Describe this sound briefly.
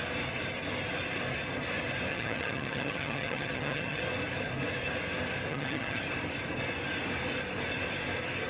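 Engine lathe turning a piston-ring casting under a heavy roughing cut: steady, unbroken machine running with the tool cutting down through the casting's hard chilled skin.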